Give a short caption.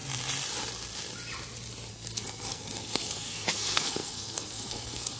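Meat sizzling on the wire grate of a small round grill over an open fire, a steady hiss with scattered crackles.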